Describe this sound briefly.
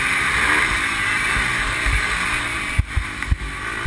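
Motocross bike engine under hard acceleration, heard on board: the revs climb, drop back at each gear change or corner, and climb again, over and over.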